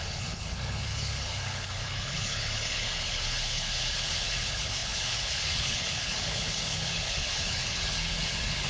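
Steam locomotive No. 3254 standing at the platform, giving off a steady hiss of steam with a low hum underneath.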